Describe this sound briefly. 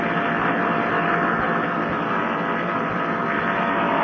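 Paramotor trike's engine and propeller running steadily in cruise flight, heard through a Bluetooth headset microphone that gives it a narrow, telephone-like sound.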